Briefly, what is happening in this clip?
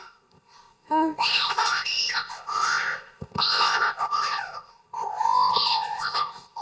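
A baby laughing and squealing with delight, in a string of about five high-pitched bursts with short pauses between.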